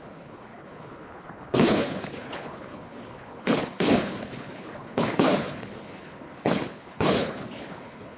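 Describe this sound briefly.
A 30 mm consumer firework battery firing shot after shot.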